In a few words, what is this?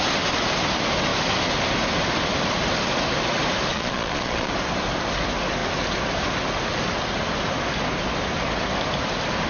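water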